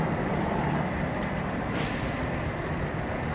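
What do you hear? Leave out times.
Heavy vehicle engine running in city traffic.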